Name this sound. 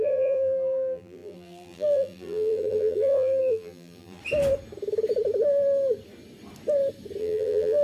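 dove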